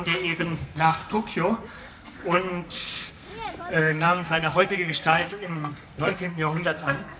düsseldorf, eko-haus, japanisches sommerfest - japanisches sommerfest, kappore tanz, juli 2003
26 July, 16:30